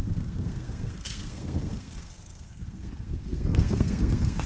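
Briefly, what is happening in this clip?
Road bicycles rolling on a group ride, a low uneven rumble with a few sharp clicks.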